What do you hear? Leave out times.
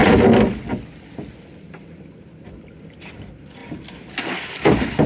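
Water splashing and pouring through the mesh of a hoop net as it is worked up and down at the side of a boat, in two spells.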